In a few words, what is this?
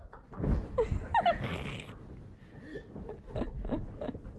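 laughter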